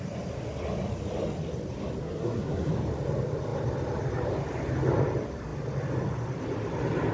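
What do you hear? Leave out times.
Road traffic passing on a nearby road: a steady noise that swells and eases as vehicles go by.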